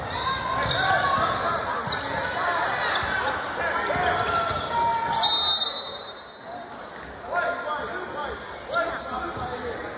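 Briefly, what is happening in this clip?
A basketball being dribbled on a hardwood gym floor during live play, under voices from players and spectators in a large echoing hall.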